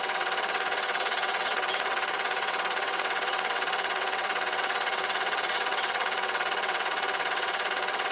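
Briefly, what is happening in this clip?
Cine film projector running: a steady mechanical whirr and clatter of the motor and film transport, with a constant hum and no change in speed.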